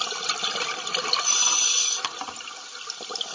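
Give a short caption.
Scuba diver breathing through a regulator underwater.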